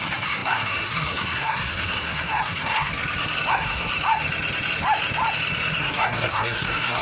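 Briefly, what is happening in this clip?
Nysa 522 van's engine idling steadily through a newly fitted homemade muffler, a continuous low exhaust rumble.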